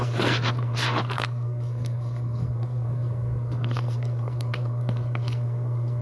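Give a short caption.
Folded paper of a handmade blind bag being handled and unwrapped.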